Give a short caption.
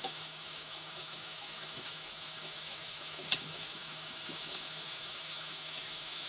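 Chicken tenderloins sizzling as they brown in hot oil in a frying pan.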